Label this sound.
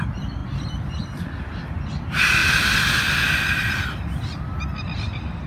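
human voice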